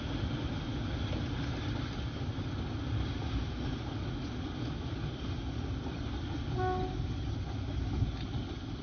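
D18E diesel-electric locomotive hauling a passenger train, running with a steady low rumble. Its horn gives one short toot about seven seconds in and starts sounding again at the very end.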